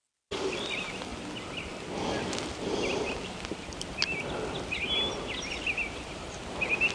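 Brief dead silence, then faint marsh ambience: distant small birds chirping now and then over a low, even background hiss.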